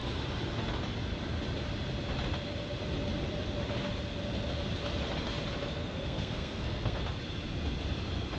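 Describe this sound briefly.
CSX intermodal freight train's well cars rolling steadily past, steel wheels clicking over the rail joints.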